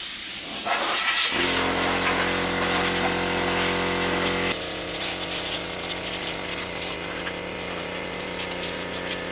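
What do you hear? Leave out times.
Portable air compressor running with a steady hum while an air blow gun hisses compressed air over a lawn mower engine to clean it out.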